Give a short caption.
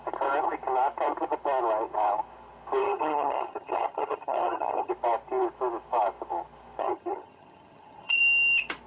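A 1960s Ansafone KH-85 answering machine running its test cycle: its outgoing-message tape plays back a recorded voice through the machine's small built-in speaker.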